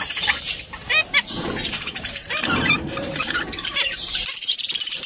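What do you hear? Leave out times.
Zebra finches chirping and calling continuously in short, rapid notes, with scattered sharp clicks.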